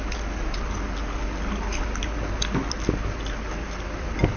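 Eating sounds of fuchka (panipuri): scattered crisp clicks and crackles of the hollow puri shells being handled, bitten and chewed, with a sharper knock about four and a half seconds in, over a low steady hum.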